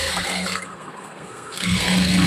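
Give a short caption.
Sewing machine stitching a seam in two runs.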